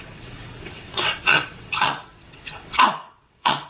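A man's short mouth noises made with closed lips: about five brief smacks and murmurs spaced over a few seconds. The sharpest, a click-like smack, comes about three seconds in.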